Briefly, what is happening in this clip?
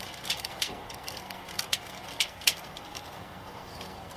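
Campfire crackling: sharp pops at irregular intervals, about six of them, over a steady low background hum.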